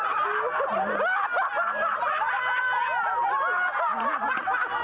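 Several people laughing loudly together, their voices overlapping.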